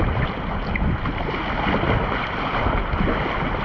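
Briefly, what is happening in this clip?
Water splashing and lapping around a kayak, a steady rush with scattered small splashes and drips, with wind buffeting the microphone.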